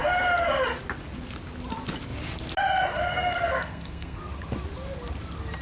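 A rooster crowing twice: one crow already under way and ending about half a second in, a second one about two and a half seconds in, each about a second long and dropping in pitch at the end.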